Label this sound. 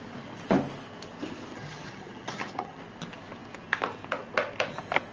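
knocks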